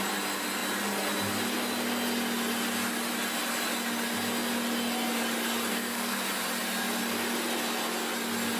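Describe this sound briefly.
1982 Hoover Concept One upright vacuum cleaner running while pushed over carpet: a steady motor drone with a low hum under the rush of air.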